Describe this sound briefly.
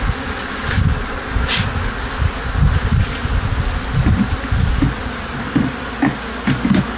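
Honeybees buzzing around a hive opened for honey harvest.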